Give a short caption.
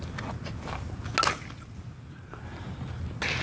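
A softball bat strikes a pitched ball.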